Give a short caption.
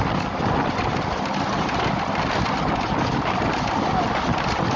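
Wind buffeting the microphone from a vehicle moving at speed, in uneven gusts over a steady rumble of road and engine noise.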